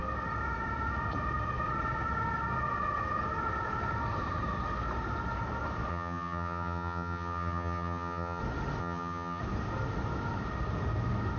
Poznan, Strzeszyn district, Strzeszynskie lake - at the pier
ambience at the pier at Strzeszynskie Lake. gentle swish of the nearby rushes. some strange clicking sounds coming from the rushes as well. ambulance on an nearby road where there is rather heavy traffic normally. racing train sounds are also common in this place as one of the main train tracks leading out of Poznan towards western north is on the other side of the lake. planes taking of as the Poznan airport is also not far away. pages of a book turned by the wind. (sony d50)